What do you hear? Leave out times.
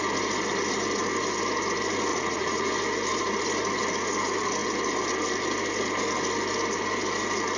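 Hoover Optima OPH714D washing machine filling with water for the final rinse: water rushing in through the inlet valve, with a low steady hum.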